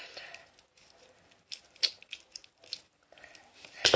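Homemade slime, still wet from added laundry detergent, being stretched and kneaded between fingers: faint sticky squelches with a scattering of short clicks and pops.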